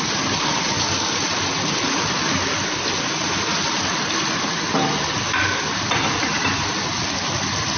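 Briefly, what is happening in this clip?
Chicken pieces and sliced onions sizzling steadily in oil in a non-stick pot.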